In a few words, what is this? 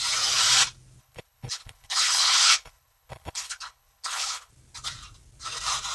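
knife cutting paper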